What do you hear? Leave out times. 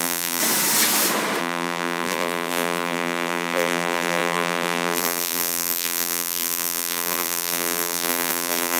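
PET water-bottling line running: a steady machine drone with a loud hiss that cuts out briefly a few times, over light ticking and clattering of bottles on the conveyor and rotary filler-capper.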